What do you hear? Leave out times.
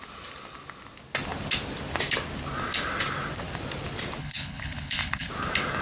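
Kitten suckling milk from a nursing bottle.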